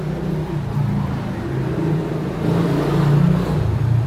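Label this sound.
vehicle engine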